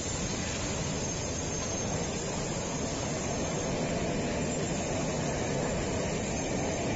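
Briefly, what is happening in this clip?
Train running on the rails, close and loud, a steady rumble with rail noise.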